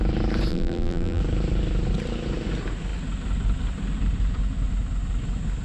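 Motorcycle engine running while riding over a rutted dirt road, with a low, pulsing wind rumble on the microphone. The higher engine note fades about two and a half seconds in.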